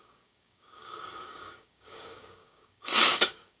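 A man breathing heavily through his mouth against the burn of a Carolina Reaper pepper. There are three breaths; the last, near the end, is a short, sharp blow of air and the loudest.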